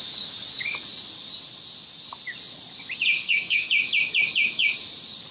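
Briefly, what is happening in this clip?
Outdoor birds calling and singing over a steady, high-pitched insect drone.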